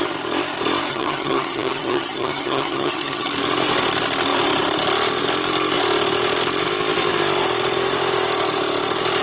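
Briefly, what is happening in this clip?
Motorcycle engine running steadily while the bike rides along.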